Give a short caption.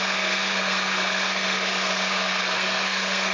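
Countertop blender running at high speed, blending juice and frozen fruit into a smoothie: a steady motor whine over a low hum.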